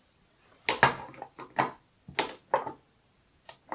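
Glass nail polish bottles clicking and knocking against a clear acrylic display rack as they are set back and picked out: a string of about eight short, irregular clicks.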